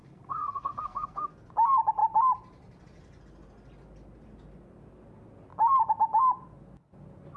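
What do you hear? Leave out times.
Crossbred zebra dove (perkutut) cooing.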